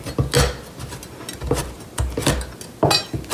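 Cleaver chopping dried shrimp on a plastic cutting board: faint, irregular taps of the blade through the shrimp onto the board.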